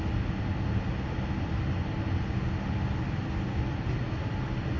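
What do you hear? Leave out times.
Airliner cabin noise while taxiing slowly on the ground: a steady drone and rumble from the jet engines at idle and the aircraft rolling over the taxiway.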